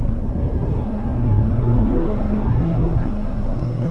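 Low, steady rumble of a car driving, heard from inside the cabin.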